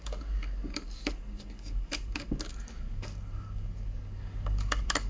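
Irregular small clicks and taps of hands handling a laptop's plastic bottom panel and its tiny screws at the battery bay, over a steady low hum.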